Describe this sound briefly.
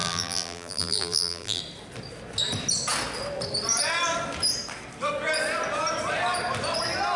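Basketball being dribbled on a hardwood gym floor amid shouting voices from players and spectators, echoing in a large hall.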